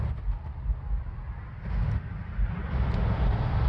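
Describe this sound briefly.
Road traffic passing.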